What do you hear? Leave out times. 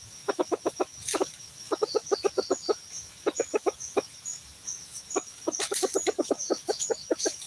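Red junglefowl rooster clucking in runs of rapid short clucks.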